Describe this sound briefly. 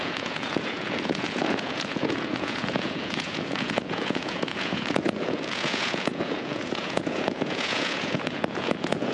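Dense, continuous crackling and popping of many fireworks and firecrackers going off at once all around, with no single blast standing out.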